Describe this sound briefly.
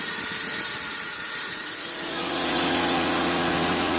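Angle grinder with a cutting disc shaving a spinning wooden cylinder on a drill-driven homemade lathe, a dense steady grinding.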